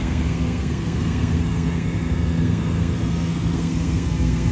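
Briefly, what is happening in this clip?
Alsthom diesel-electric locomotive 4214 hauling an express train into the station and slowing to stop, its engine hum steady and growing gradually louder.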